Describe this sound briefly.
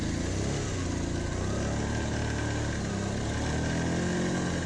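Kawasaki Brute Force 750 quad's V-twin engine heard from the rider's seat, revving up and down repeatedly as the throttle is worked.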